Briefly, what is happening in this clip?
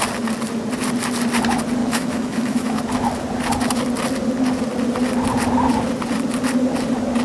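Dense scratching and crackling of loose desert sand grains being disturbed, many small clicks in a row, over a steady low hum.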